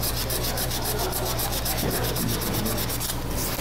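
600-grit sandpaper lightly rubbing the CA-glue finish on a pen blank turning on a lathe, knocking down lumps in the coating. Faint, even scratching over a steady low hum.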